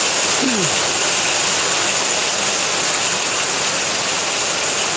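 Heavy rain pouring steadily onto a corrugated carport roof, a dense, even hiss that drowns out speech.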